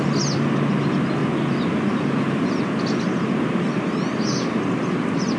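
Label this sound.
wind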